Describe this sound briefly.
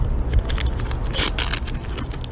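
Foil wrapper of a Pokémon card booster pack being torn open by hand.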